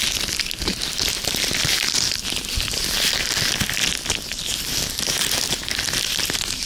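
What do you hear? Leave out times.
Rubber gloves rubbing and crinkling close to a binaural microphone: gloved hands rubbing together and over the mic's silicone ears, a close crackly rustle with many sharp little snaps.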